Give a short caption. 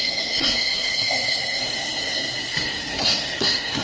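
An E231 series electric commuter train pulling out.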